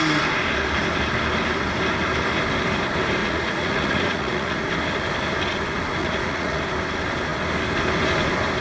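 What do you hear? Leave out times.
Motorcycle riding along a road, heard from the bike: engine running and wind rushing over the microphone as a steady noise, swelling a few times.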